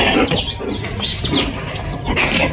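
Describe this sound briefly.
A German Shepherd and a cream-coloured dog play-wrestling.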